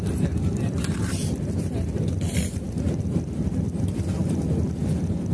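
Cabin noise of an Airbus A320-family airliner rolling down the runway just after landing: a loud, steady low rumble from the turbofan engines and the wheels on the runway, with a few brief hisses.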